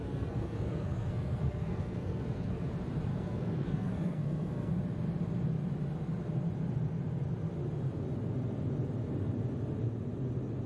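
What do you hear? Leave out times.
Belanger tunnel car wash working on the car, heard from inside it: steady spraying and cloth wash material sweeping over the body.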